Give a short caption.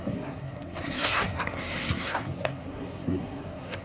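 Hands handling a cardboard product box: a couple of soft rustles.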